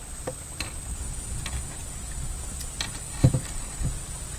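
Light, irregular clicks and knocks from fishing tackle being handled in a wooden boat. The loudest is a dull knock about three and a half seconds in, over a faint steady high-pitched tone.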